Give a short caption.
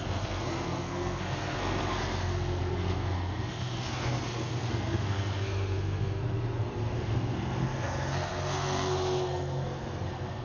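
Stock car engines running at racing speed as a pack of cars laps the paved oval.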